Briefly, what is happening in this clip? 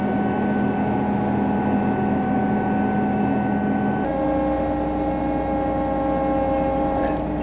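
A John Deere 9500 combine's engine and machinery running steadily.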